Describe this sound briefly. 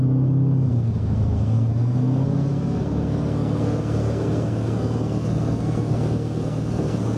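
Ski boat's engine running under load while towing a water skier, with water rushing along the hull.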